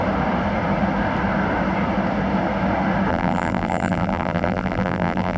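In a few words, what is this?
ambient noise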